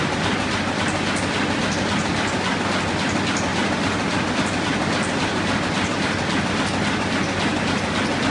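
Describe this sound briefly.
Web offset printing press and its web stacker running steadily: a continuous mechanical clatter over a low hum.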